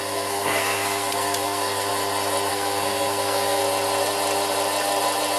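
Metal lathe running steadily in reverse with a steady motor hum, backing the die in a floating die holder off a freshly cut thread.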